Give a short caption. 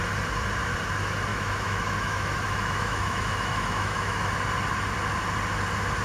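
Crompton Greaves 1 HP single-phase centrifugal monoset water pump running steadily, a mains-frequency electric motor hum under a rushing noise.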